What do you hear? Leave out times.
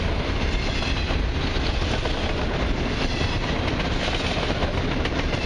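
Autorack freight cars rolling past close by: a steady, loud noise of steel wheels running on the rails, with repeated clicks as the wheels pass over the track.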